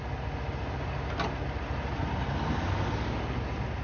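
Semi truck's diesel engine idling: a steady low rumble with a brief click about one and a half seconds in.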